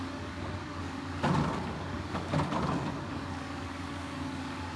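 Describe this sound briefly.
Crawler excavator's diesel engine running steadily under work, with a hydraulic whine that rises and falls.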